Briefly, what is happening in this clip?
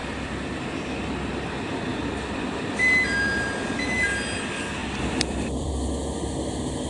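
Inside a KiHa 40 diesel railcar: the diesel engine's low, rhythmic throb under steady rail and running noise.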